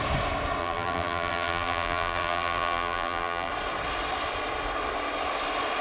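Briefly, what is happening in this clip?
Radio-controlled scale Bell 429 helicopter with a small gas turbine engine in flight: a steady turbine whine over rotor noise.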